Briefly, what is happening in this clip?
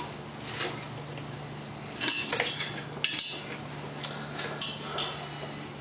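Steel wire being wrapped around a propane weed burner's handle and a steel cross bar: light metallic clinks and scrapes in irregular clusters, over a steady low hum.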